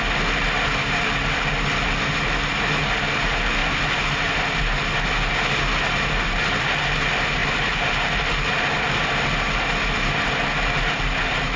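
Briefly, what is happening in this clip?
Yamaha WR125's 125 cc single-cylinder four-stroke engine running steadily at road speed, mixed with steady wind rush on the microphone.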